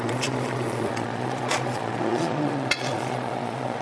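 Beef liver, mushrooms and bacon sizzling in a stainless steel frying pan while a metal utensil stirs them, knocking against the pan in a few sharp clicks, the sharpest about three seconds in. A steady low hum runs underneath.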